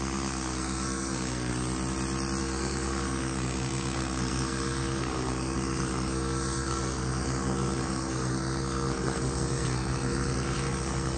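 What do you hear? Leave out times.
Ferris Z1 36-inch stand-on mower's engine running steadily while mowing grass.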